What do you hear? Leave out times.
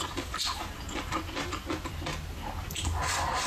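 Chewing and wet mouth sounds of someone eating braised pork ribs and green peppers, with chopsticks clicking against a ceramic bowl now and then.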